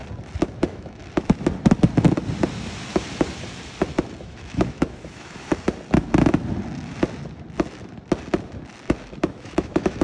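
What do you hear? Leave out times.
Fireworks display: rapid, nearly continuous bangs and crackle from bursting aerial shells.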